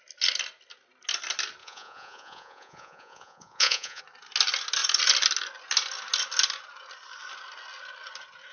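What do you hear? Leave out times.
Glass marbles rolling and rattling around the plastic funnels of a toy marble run, with clattering clicks as they drop through and hit the pieces.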